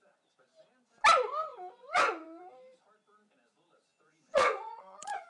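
Boxer–Rhodesian Ridgeback mix dog 'talking': three loud bark-like calls, two close together about half a second in and one near the end. Each starts sharply and slides down in pitch into a drawn-out moan, and the last trails off into a wavering whine.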